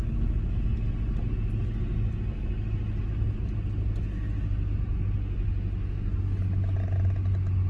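Steady low rumble of a car driving slowly on a paved road, heard from inside the cabin: engine and tyre noise with no change in speed.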